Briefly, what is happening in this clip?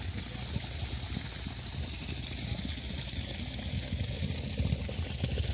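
An engine idling steadily, a continuous low rumble.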